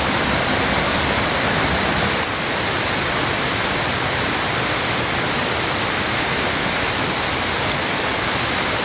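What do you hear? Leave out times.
Waterfall rushing steadily: an even, unbroken hiss of falling water.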